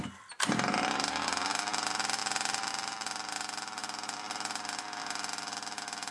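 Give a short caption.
Petrol RC buggy's small two-stroke engine starting: a few short bursts.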